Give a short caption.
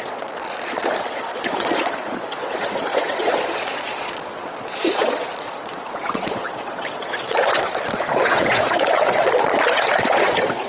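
River current running over shallows, with irregular splashing from a person wading in rubber hip boots.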